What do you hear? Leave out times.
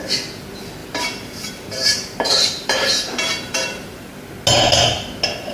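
Kitchen utensils clinking and scraping.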